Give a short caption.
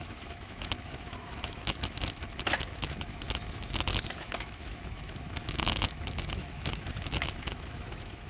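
Wind buffeting the microphone of a bicycle-mounted Garmin VIRB action camera, over a steady rush of tyre and road noise.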